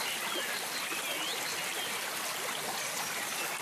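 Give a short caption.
Running water trickling steadily.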